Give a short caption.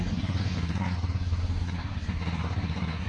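Royal Enfield single-cylinder motorcycle engine running steadily under way at low road speed, with a rapid, even low pulse.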